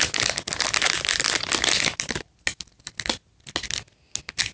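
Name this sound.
plastic packaging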